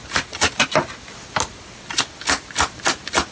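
A deck of tarot cards being shuffled hand over hand: a run of short, sharp card slaps and taps, about three a second, with a brief pause near the middle.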